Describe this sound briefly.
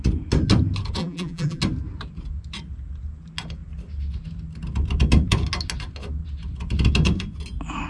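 Rapid, irregular light clicks and scrapes from close handling work.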